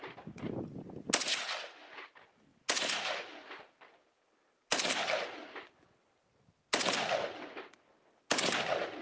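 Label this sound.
rifle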